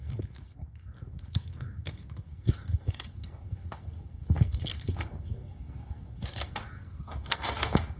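A small cardboard box and its plastic packet being handled and opened by hand: irregular rustling, crinkling and small clicks, a little louder about halfway through and again near the end.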